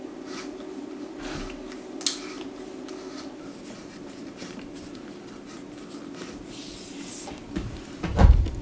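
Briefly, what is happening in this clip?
Hand work on electrical cables and light fittings: scattered clicks and light knocks over a steady low hum.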